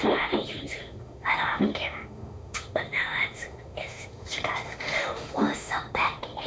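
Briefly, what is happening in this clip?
A woman whispering close to the microphone in short, broken phrases.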